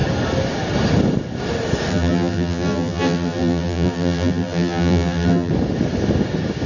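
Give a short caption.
Mehran Express passenger train running along the track, heard from an open coach doorway: a steady, loud rumble of wheels on the rails.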